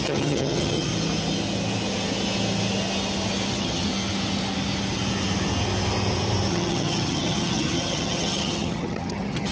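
Aloo pattice frying on a large flat iron griddle over a gas burner: a steady hiss and roar with a low hum underneath, and one short knock near the start. The high hiss thins out about eight and a half seconds in.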